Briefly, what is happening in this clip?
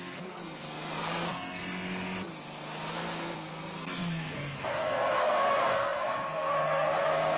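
Car engine revving hard, its pitch climbing and dropping with gear changes, with tyres squealing in long stretches through the turns.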